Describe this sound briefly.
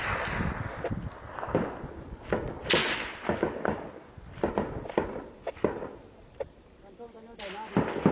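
Gunfire in a firefight: scattered shots and short bursts at irregular intervals, with about six louder blasts, each trailing a long echo.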